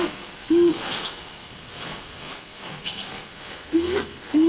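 Owl hooting in short, even-pitched hoots: two close together near the start and two more near the end, over a faint steady hiss, with a few faint high chirps between them.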